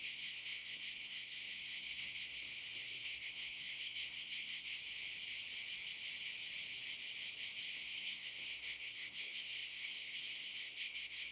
Soundscapes > Nature
Cicadas on a Hot Afternoon in the Gorge
A soundscape of cicadas on a hot afternoon in Les Gorges de la Nesque, Provence, France. Recorded using a pair of Primo EM258s attached to the sides of my backpack (acting as a baffle). Various other flying insects buzz close to the microphones from time to time. File will loop smoothly.
summer, insects